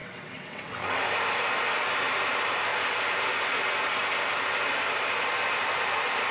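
Record Power BS350 14-inch bandsaw switched on, coming up to speed and running with a loud, steady machine noise from about half a second in, while a waste offcut is fed through the blade as a test cut to check the fence setting.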